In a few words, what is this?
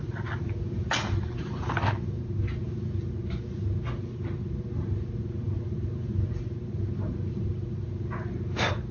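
match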